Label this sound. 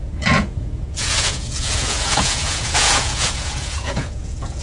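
plastic bag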